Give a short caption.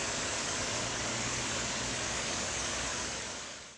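Waterfall rushing steadily beside the Chimes Tower.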